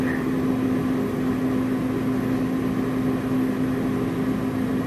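Steady low hum with a constant tone over an even hiss: room background noise from a running appliance.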